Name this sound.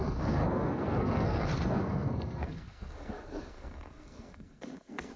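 skis on snow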